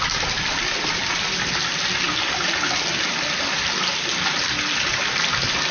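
Water running and splashing steadily as it pours through a gomukh (cow-mouth spout) into a small temple tank.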